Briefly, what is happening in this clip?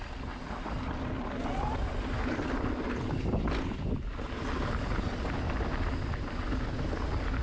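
Mountain bike riding fast downhill on a loose gravel trail: wind buffeting the microphone over tyre roar and bike rattle, with a few sharp knocks from bumps and landings.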